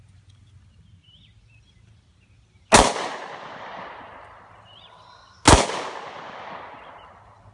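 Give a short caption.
A few clicks of cartridges being pressed into a pistol magazine.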